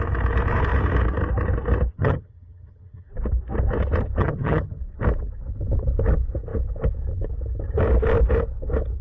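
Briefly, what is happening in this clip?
Band-powered speargun fired underwater.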